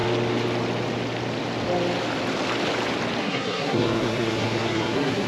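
River rapids rushing steadily over boulders in a gorge. Low sustained tones sound underneath and change pitch about every two seconds.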